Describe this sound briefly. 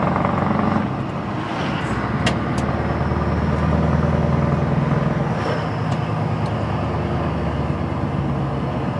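Scania 164 L 480's V8 diesel heard from inside the cab while driving, the engine note falling and climbing again several times as the truck slows and pulls away, over steady road noise.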